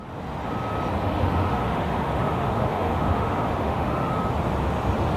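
A ground vehicle's back-up alarm beeping five times at an even pace, stopping about four seconds in, over the steady low running of a vehicle engine. The sound fades in at the start.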